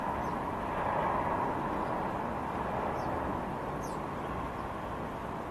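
A few brief, high house sparrow chirps, faint and scattered, over a steady background hiss.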